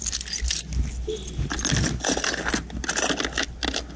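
A bunch of car keys jangling and clinking as they are handled and put into a small plastic waterproof lockbox, a rapid run of short metallic clicks.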